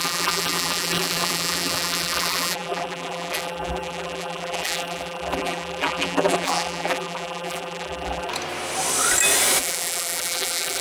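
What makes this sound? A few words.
belt grinder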